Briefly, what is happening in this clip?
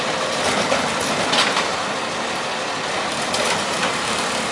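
Peterbilt 520 garbage truck with a Heil STARR automated side-loader body running as it pulls along the curb.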